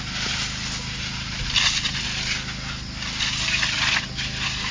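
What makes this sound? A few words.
footsteps in grass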